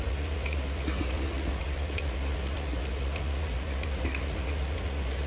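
Screwdriver turning the slotted screw that holds the choke housing to a Quadrajet carburetor body, giving faint, irregular small clicks over a steady low hum.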